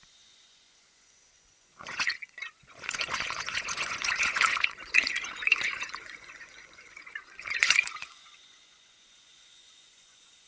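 Scuba diver exhaling underwater, the breath leaving the regulator as a rush of crackling bubbles right by the mask-mounted camera. There is a short burst about two seconds in, a long stream for about four seconds, and a last short burst near eight seconds.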